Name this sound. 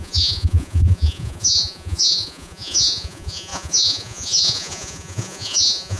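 bird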